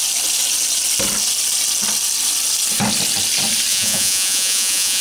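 Kitchen faucet running a steady stream of water into a stainless steel sink. Two short knocks come as things are handled in the sink, about a second in and again about three seconds in.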